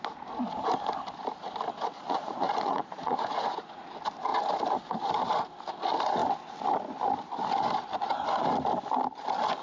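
Long toothed metal rake scraping in and out along a beehive's wooden bottom board, dragging dead bees out through the entrance in repeated irregular strokes, about one a second.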